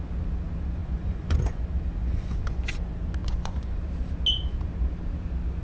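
Handling noise on a handheld camera's microphone: a steady low rumble with several light clicks, and a short high beep about four and a half seconds in.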